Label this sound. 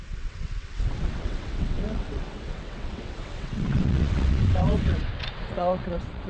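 wind noise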